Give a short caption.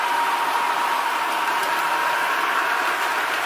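ESU LokSound 5 sound decoders in HO-scale model trains playing recorded Japanese train running sounds through the models' small speakers: a KiHa 261 diesel railcar's engine running steadily, mixed with a series 285 electric train's sound.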